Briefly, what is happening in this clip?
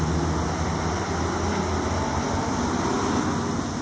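Heavy diesel vehicle engines running and motorway traffic going by in a steady rumble.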